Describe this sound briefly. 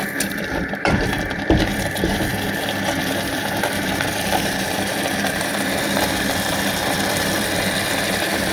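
Eggs and feta sizzling in oil in a stainless steel pot, a steady hiss, while a wooden spoon stirs them.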